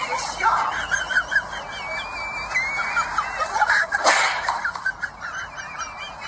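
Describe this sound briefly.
Birds calling in a dense chatter of short chirps.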